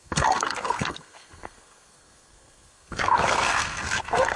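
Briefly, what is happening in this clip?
Sea water sloshing and gurgling around the camera in irregular splashing bursts, heard both at the choppy surface and underwater.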